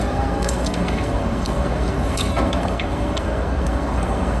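Restaurant table ambience: a steady low hum with scattered small clinks and clicks of utensils against bowls while eating.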